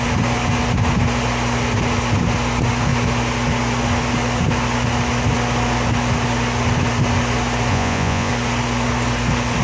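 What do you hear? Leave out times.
Steady mechanical hum of workshop machinery, with scattered soft knocks and bumps as hands handle the wooden bowl on the lathe chuck while marking it with a pencil.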